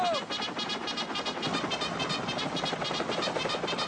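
Rapid, even chopping of UH-1 Huey helicopter rotor blades, about ten beats a second, as the helicopter lifts off.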